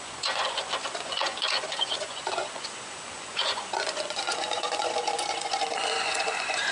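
Small clicks and ticks as the drain bolt on a Honda GX160's carburetor float bowl is loosened. From about three and a half seconds in, a thin trickle of gasoline runs out of the bowl into a cup as the bowl drains.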